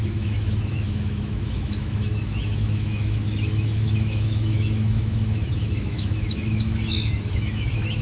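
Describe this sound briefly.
Outdoor ambience: a steady low mechanical hum throughout.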